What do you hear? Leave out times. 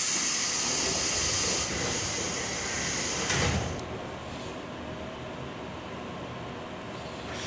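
JNR 201 series electric train.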